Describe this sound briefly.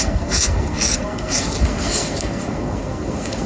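Aerosol spray paint can in use.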